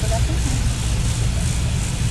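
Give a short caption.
Steady low rumble of wind buffeting a phone microphone, with faint murmured voices.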